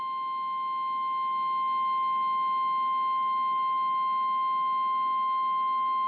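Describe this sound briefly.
NOAA Weather Radio Emergency Alert System activation.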